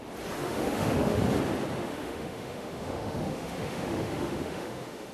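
Wind buffeting the microphone, with the wash of ocean surf beneath it; it swells up over the first second, gusts, and fades toward the end.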